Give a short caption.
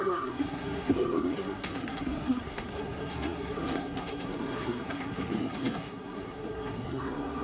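1948 St. Louis-built PCC streetcar's steel wheels squealing on a curve.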